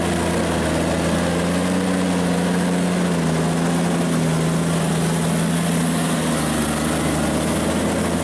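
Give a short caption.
Claas Xerion 3800 tractor's diesel engine running steadily under load in field work.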